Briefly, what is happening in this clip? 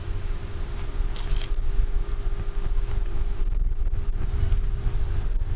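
Loud, steady low rumble of wind buffeting the microphone.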